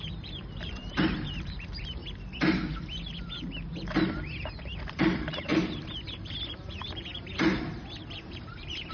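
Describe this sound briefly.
A flock of ducklings peeping continuously while feeding from a shallow metal tray of soaked grain and water.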